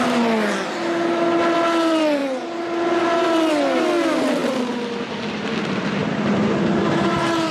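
Several Le Mans hypercars, the Vanwall Vandervell 680 with its Gibson V8 among them, passing at racing speed one after another. Each engine note falls in pitch as its car goes by, with overlapping notes from the cars in the pack.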